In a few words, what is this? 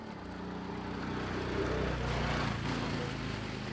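auto-rickshaw engine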